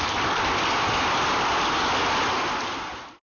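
Audience applause, a dense even clatter of clapping that fades and is cut off to silence about three seconds in.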